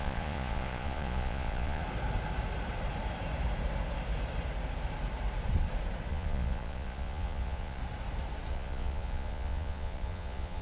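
Freight train of tank cars and boxcars rolling past on the rails: a steady rumble of wheels on track, with one louder knock about five and a half seconds in.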